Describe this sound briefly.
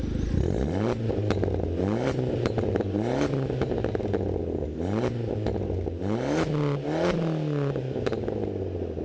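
Remapped turbocharged four-cylinder engine of an Alfa Romeo MiTo revved at standstill in repeated blips, each rising and falling, with a short stretch of idle between them. It is heard first from the cabin.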